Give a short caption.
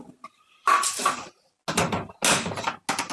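Handling of a plastic fabric-softener bottle at a washing machine's dispenser drawer.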